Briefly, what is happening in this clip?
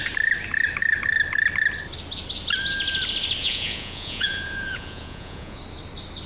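Black woodpecker calling.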